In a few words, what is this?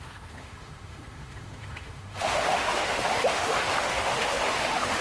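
river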